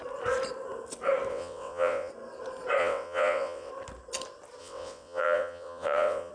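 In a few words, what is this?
dog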